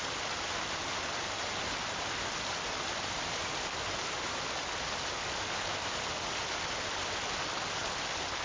燕潭, 臺南公園, Tainan City - on the edge of the lake
in the Park, on the edge of the lake
Zoom H2n MS+XY